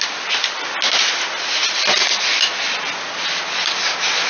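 Metal circular knitting needles clicking lightly against each other as stitches are knitted, a handful of scattered sharp ticks spread over a few seconds.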